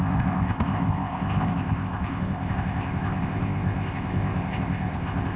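Tractor engine running steadily at idle, a low, even drone with no change in speed.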